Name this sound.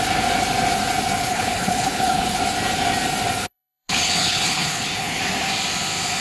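bench grinder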